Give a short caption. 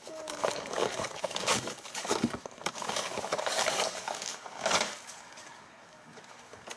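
Action-figure packaging of plastic and cardboard being handled and opened.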